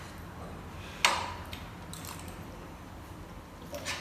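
Metal spoons clinking and scraping on plates of rice: one sharp clink with a short ring about a second in, and a few lighter taps.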